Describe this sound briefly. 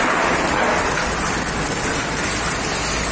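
A swarm of locusts.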